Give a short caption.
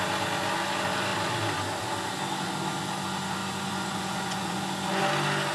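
BF28 benchtop milling machine running, a steady motor hum with a few steady tones.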